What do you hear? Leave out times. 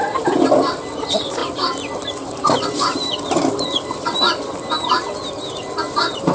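Chickens clucking on and off throughout, mixed with many short, high, falling chirps. Close by, rabbits chew and rustle through cut grass blades, giving short crackly crunches.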